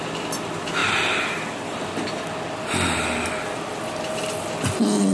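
A man breathing out hard through the nose three times, then a drawn-out groan starting near the end, in pain under Graston metal-tool scraping of the IT band.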